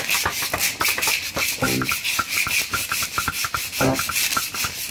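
80-grit sandpaper rubbed quickly back and forth along a bare steel welding-rod core, several rasping strokes a second, scouring off the last of the flux coating.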